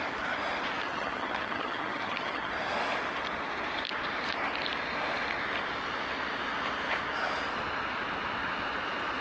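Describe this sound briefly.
Steady rushing outdoor noise, with a few faint clicks.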